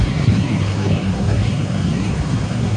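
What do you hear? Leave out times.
Outdoor background: a steady low hum.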